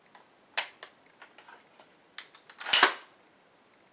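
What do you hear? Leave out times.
AR-15 rifle being reassembled by hand: its upper receiver swung shut onto the lower and pinned. A string of sharp metal clicks and clacks.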